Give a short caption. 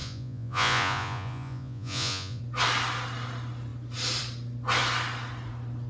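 A man breathing hard in time with dumbbell bench press reps.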